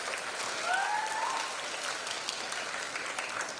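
Audience applauding, a dense patter of many hands clapping, with one short rising whoop about half a second in.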